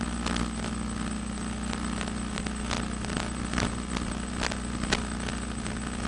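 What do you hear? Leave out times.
Hexcopter's electric motors giving a steady hum of several constant tones, heard over the FPV video link. Faint static crackles and clicks break in throughout.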